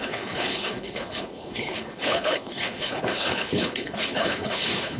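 Hands kneading dry, floury bait dough in a stainless steel bowl: soft, irregular rubbing and squishing strokes, a few of them slightly sharper.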